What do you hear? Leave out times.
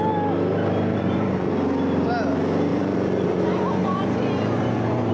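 Tank engine running steadily under way.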